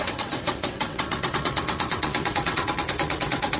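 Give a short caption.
Hydraulic breaker on a skid-steer loader hammering into a concrete step: rapid, loud percussive blows in spells with short lulls.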